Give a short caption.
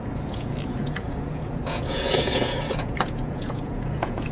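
Eating at a table: spoons and chopsticks clicking and scraping in plastic takeaway soup tubs.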